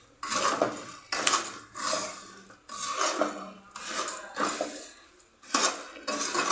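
Metal spoon stirring dry puffed rice in a kadai, making repeated scraping, rustling strokes against the pan, about one and a half a second. The sound cuts off suddenly near the end.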